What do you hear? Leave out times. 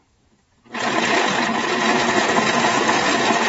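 Electric domestic sewing machine stitching through knit sock fabric in short runs.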